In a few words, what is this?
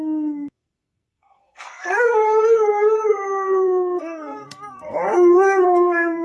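dog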